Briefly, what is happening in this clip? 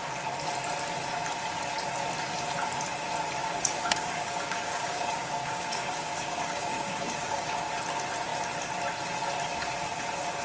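Thin stream of distillate trickling from the still's stainless steel outlet pipe into a bucket and an overflowing test cylinder, over a steady hum.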